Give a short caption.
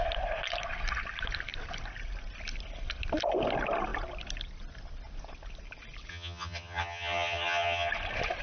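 Water gurgling and splashing close by, with scattered sharp clicks and knocks over a low rumble.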